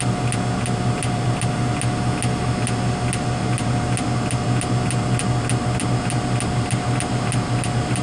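Lattice-boom crane's engine running steadily with a low hum, under a regular sharp clicking about three times a second.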